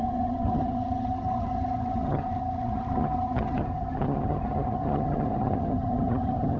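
A ship's machinery humming steadily, with two clear tones over a heavy, uneven low rumble of wind buffeting the microphone.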